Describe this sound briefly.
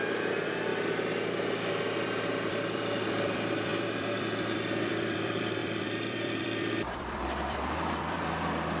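Dresser 850 motor grader's diesel engine running steadily under load as its blade pushes and spreads clay.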